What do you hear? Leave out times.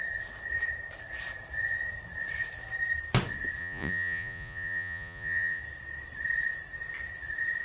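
Insects chirping steadily at one high pitch in a pulsing trill, with a fainter higher hiss of insects above it and low rumble from the handheld camera.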